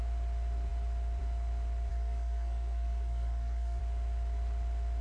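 Steady low electrical hum with a thin steady tone above it, the recording's constant background noise. At the start, the tail of a Windows dialog alert chime fades out.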